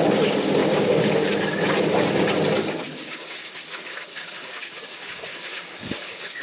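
Stainless steel drum chicken plucking machine running with a steady motor hum, which stops about three seconds in. After that, water from a hose splashes into the drum.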